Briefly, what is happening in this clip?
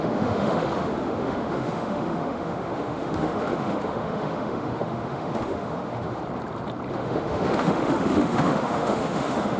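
Sea water lapping and sloshing, an even rush of noise that swells louder now and then.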